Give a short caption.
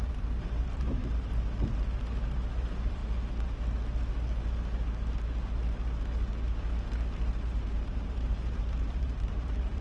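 Car driving on a wet road in heavy rain: a steady low engine and road rumble with a faint hiss of rain.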